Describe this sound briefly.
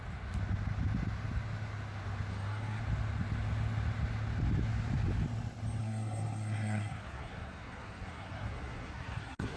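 A motorhome van's engine running, rising and falling in loudness a few times as the van sits bogged down in soft sand.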